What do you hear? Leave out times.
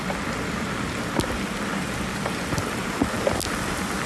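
Steady rushing rumble of bicycle tyres rolling over a concrete street.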